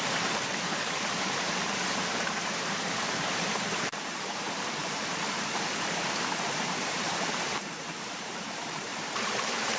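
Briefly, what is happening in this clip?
Steady rush of a rocky rainforest stream, a continuous hiss of running water that jumps a little in level a few times.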